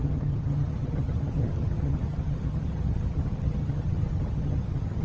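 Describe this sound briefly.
A steady low rumble runs throughout.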